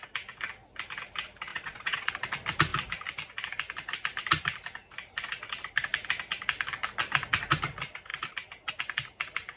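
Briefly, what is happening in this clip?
Continuous fast typing on an Ajazz AK820 Pro mechanical keyboard with Akko Neon keycaps: a dense stream of key clacks.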